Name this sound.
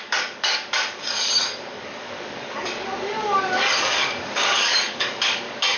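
chipping hammer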